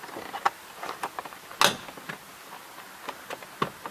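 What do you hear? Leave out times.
Plastic interior door trim on a Chevy Express van being pried off with a screwdriver and by hand.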